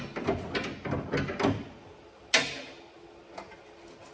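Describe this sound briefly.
Hands working inside a steel ute tailgate's latch mechanism.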